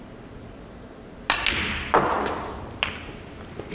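Snooker balls at play: the cue tip strikes the cue ball about one and a half seconds in, followed by a run of sharp clicks and a louder knock as the balls collide and the pink is potted. About five distinct clicks over a second and a half in a quiet arena.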